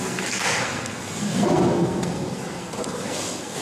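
Microphone handling noise as a microphone stand is grabbed and adjusted: a short rustle, then a dull bump about one and a half seconds in, and a smaller knock near the end.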